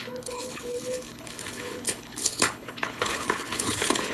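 Metal costume jewelry clinking and rattling as pieces are handled and set down: a scatter of small sharp clicks, the loudest around two and a half seconds in.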